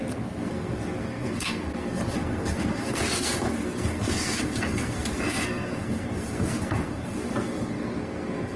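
Handling noise: a few scattered knocks and bumps with short bursts of rustling as a cardboard box and things around it are handled, the sharpest knock about six and a half seconds in.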